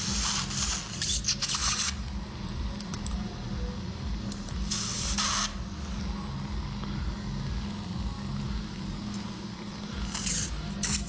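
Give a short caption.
Surgical suction tip drawing fluid from an open wound, hissing in bursts.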